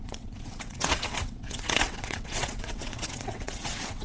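Clear plastic film wrap crinkling as a sheet of stickers is handled and pulled out of its sleeve. Irregular crackles that are loudest a second or two in, then lighter.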